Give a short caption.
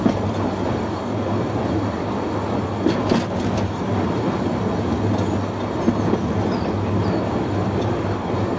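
Narrow-gauge mine railway locomotive running light along the track: a steady low hum and rumble of the loco and its wheels on the rails, with a few sharp clicks now and then.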